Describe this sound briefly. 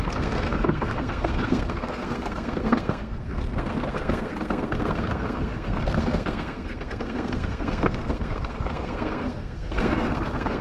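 Steady, loud rumble of a mountain bike running fast down a dirt singletrack trail: tyre and frame noise over the ground mixed with wind buffeting the camera microphone.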